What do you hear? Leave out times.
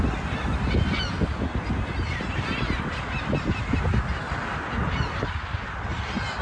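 Birds calling: short honking calls and scattered high chirps over a steady low rumble.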